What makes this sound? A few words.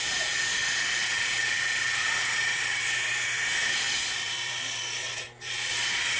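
bench grinder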